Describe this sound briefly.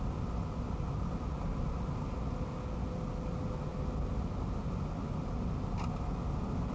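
Steady car-cabin noise while driving at road speed: engine and tyre rumble with wind coming in through an open window.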